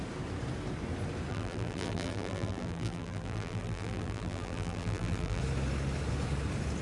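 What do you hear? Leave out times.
Steady road noise of a moving vehicle: a low engine drone under tyre and wind hiss.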